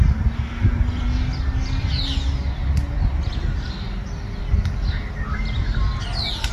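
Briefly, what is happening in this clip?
Birds chirping: a scattered run of short, high, falling calls over a steady low rumble.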